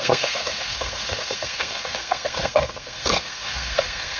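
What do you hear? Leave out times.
Mackerel sardines and broccoli sizzling in a frying pan as they are stirred with a wooden spatula, with a few sharp knocks against the pan.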